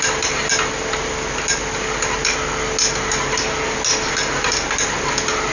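Light clicks and taps at irregular intervals, like eating utensils against dishes or food containers, over a faint steady hum.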